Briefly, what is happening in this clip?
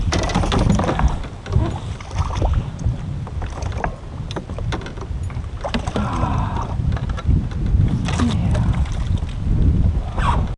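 A hooked fish splashing at the surface beside a fishing kayak as it is played and reeled in. Scattered sharp knocks and clicks come from the kayak and tackle, over a steady low rumble.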